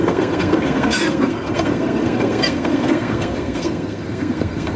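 Narrow-gauge passenger train running, heard from on board: a steady rumble of carriage wheels on the rails, with a few sharp clicks over the rail joints.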